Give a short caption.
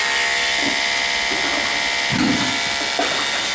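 Electric hair clippers running with a steady buzz while cutting hair short at the nape over a comb, the tone shifting a little as they move through the hair.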